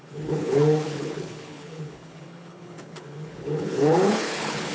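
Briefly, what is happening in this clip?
A few faint clicks.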